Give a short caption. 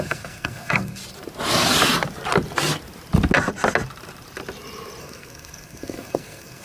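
Knocks, taps and rustling from handling a caught bass and a measuring board in a fishing kayak.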